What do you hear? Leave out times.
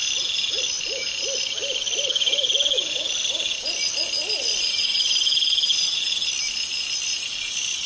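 Night chorus of crickets, a steady high chirping in a regular pulsing rhythm.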